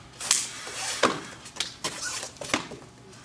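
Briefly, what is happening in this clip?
Sharp slaps and snaps from a martial artist's hand strikes and gi during a kenpo form: several irregularly spaced cracks.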